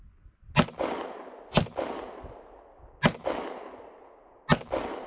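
Four 9mm shots from a Taurus PT1911 pistol, spaced one to one and a half seconds apart, each followed by a long fading echo.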